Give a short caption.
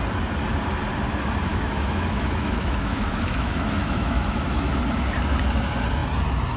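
Steady rumble of vehicle engines and traffic, with a strong low-end drone.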